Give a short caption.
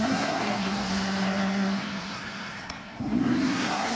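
A Mk1 Ford Escort rally car's four-cylinder engine running hard at a steady high pitch.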